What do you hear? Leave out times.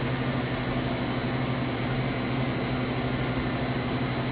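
Mazak VTC-20B vertical machining center powered up and humming steadily, with several fixed tones.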